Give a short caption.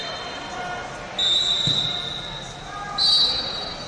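Referee whistles in a wrestling hall.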